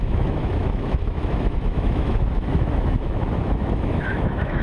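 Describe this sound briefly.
Go-kart at speed heard from its onboard camera: the engine running under heavy wind rush on the microphone.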